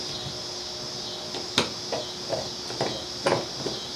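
Small screwdriver driving a screw back into an outlet faceplate: a handful of light, irregular clicks and scrapes beginning about one and a half seconds in, over a faint steady hiss.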